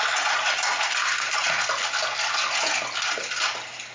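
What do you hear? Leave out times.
A dog eating a raw egg, shell and all, from a stainless steel bowl: wet licking and chewing, with rapid runs of small clicks from its tongue and teeth against the metal bowl, coming in spells with short pauses between them.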